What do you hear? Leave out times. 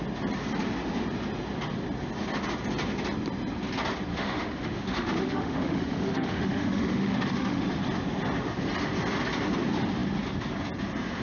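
A long rake of Network Rail engineering wagons rolling past close by: a steady rumble of wheels on rail, broken by repeated clacks as the wheelsets cross rail joints.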